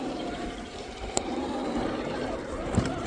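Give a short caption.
Electric RC scale crawler's motor and gearbox whining as it crawls over rocks, the pitch rising and falling with the throttle.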